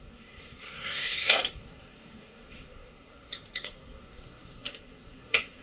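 Cordless drill driving a screw through a laminated chipboard top into a wooden leg: the motor runs about a second, getting louder, then stops abruptly. A few sharp clicks and knocks follow, the loudest near the end.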